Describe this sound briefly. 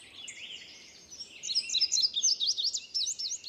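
Indigo bunting singing.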